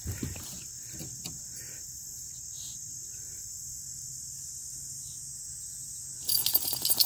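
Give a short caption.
A steady high-pitched insect chorus.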